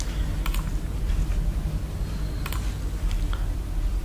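A few scattered sharp clicks of computer mouse buttons and keys, some in quick pairs, over a steady low hum.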